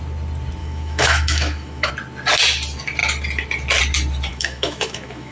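Cosmetic products and their packaging being handled and rummaged from a cardboard box: a series of scattered rustles, knocks and light clinks over a low rumble.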